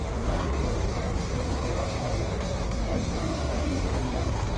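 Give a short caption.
Debris flow of mud and rocks moving down a stony channel: a loud, steady, low rumble that does not let up.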